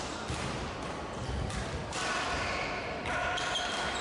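Badminton rally in a large sports hall: several sharp racket strikes on the shuttlecock, dull footfalls on the court, and from about halfway on, short high squeaks of players' shoes, all echoing in the hall.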